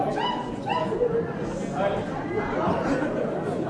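Speech: people talking over one another in a large hall, with several short high-pitched voice calls in the first second or so.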